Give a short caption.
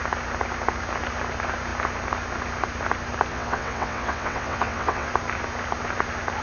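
Audience applauding, faint and thin.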